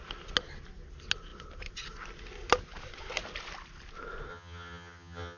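Leaves and branches rustling as someone shifts about in a tree, with several sharp clicks, the loudest about two and a half seconds in. A steady high insect drone runs underneath.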